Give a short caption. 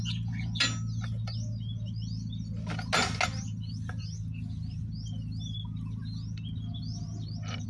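Satellite dish's electric linear actuator motor running with a steady low hum.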